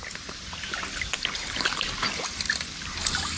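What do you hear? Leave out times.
Shallow river water lapping and trickling around a wading angler, with small clicks and knocks.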